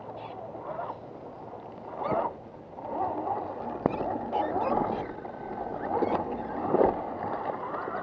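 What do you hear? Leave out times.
Electric motors and gears of Axial SCX10 radio-controlled rock crawlers whining up and down in pitch as they climb, with tyres and chassis knocking and scraping on rock.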